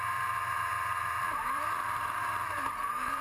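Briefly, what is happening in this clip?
Autocross race car's engine heard from a camera on its bonnet.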